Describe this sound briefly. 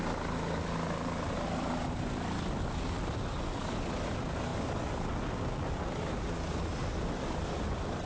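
Helicopter taking off and flying away: loud, continuous rotor and turbine engine noise.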